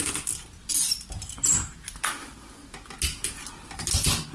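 Hand-held hole punch and eyelet-setting pliers being handled and squeezed: a scattering of sharp metal and plastic clicks and clacks, the loudest pair near the end.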